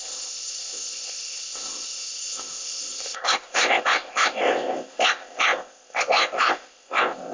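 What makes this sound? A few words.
dog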